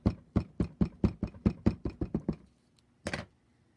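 Memento ink pad tapped repeatedly against a rubber stamp on an acrylic block to ink it, quick light taps about five a second for two and a half seconds, then a brief scuff near the end.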